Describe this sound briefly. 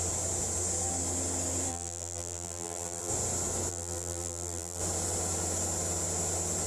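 Tormach PCNC 1100 CNC mill running.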